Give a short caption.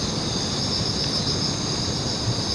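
A chorus of singing insects, crickets, trilling steadily in a high, finely pulsing drone. A few brief faint chirps sound above it.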